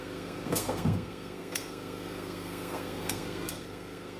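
Hood of a 2004 Jeep Grand Cherokee being unlatched and raised: a clunk about a second in, then several light metal clicks as the hood goes up and the prop rod is set. A steady low hum runs underneath.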